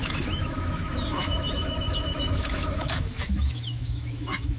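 Scattered short bird chirps over a low steady hum, with a thin steady tone held for about a second and a half in the middle.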